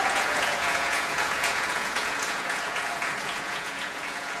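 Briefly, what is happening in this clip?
Concert-hall audience applauding.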